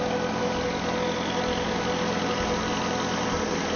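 Ferry's engine running steadily under way, a constant hum with an unchanging tone.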